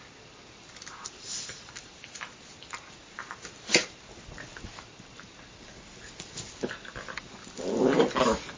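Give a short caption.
Italian greyhound puppies play-wrestling on bedding.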